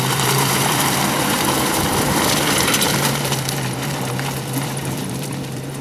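Maruti Gypsy rally car's engine running under power as it drives over a stony riverbed, with tyres on loose rocks. The sound fades gradually in the second half as the car pulls away.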